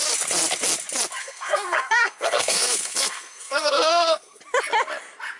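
Goat bleating: a run of loud, raspy calls with a wavering, quavering pitch. Near the end it gives way to a quieter steady low hum.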